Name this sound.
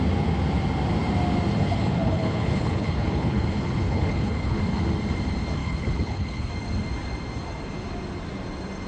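train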